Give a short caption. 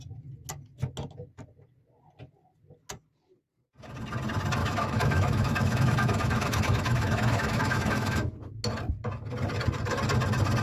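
Rapid back-and-forth rasping strokes of a hand-held abrasive tool along the steel cleaver blade, which is clamped in a vise.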